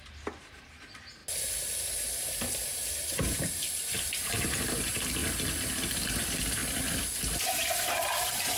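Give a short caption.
Kitchen tap running into a stainless steel sink while dishes are washed with a sponge.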